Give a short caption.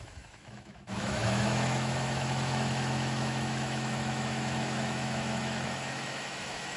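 Corded electric jigsaw cutting through a fibreboard sheet, a steady motor whine with blade chatter.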